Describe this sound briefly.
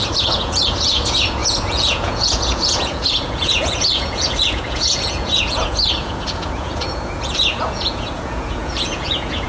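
Small songbirds chirping and calling.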